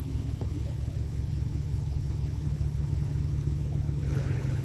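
Vehicle engine idling with a steady low rumble; a broader rushing noise comes up about four seconds in.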